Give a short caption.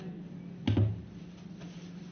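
Handheld spot welder's copper electrode pens firing weld pulses into nickel strip on lithium cells.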